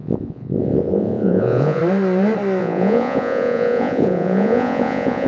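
Yamaha Tracer 9 GT's 890 cc three-cylinder engine accelerating hard through the gears. The pitch climbs and then falls sharply at each upshift, about four times, with wind and road noise under it.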